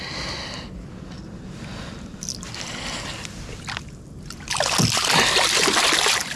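A hooked bass splashing and thrashing at the water's surface for about a second and a half near the end, as it is pulled in to the boat. A low steady rumble runs underneath.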